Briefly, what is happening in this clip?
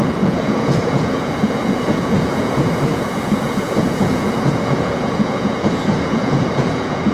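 Long freight train of hopper wagons rolling past below, a steady rumble with quick, regular clicks of the wheels over the rail joints.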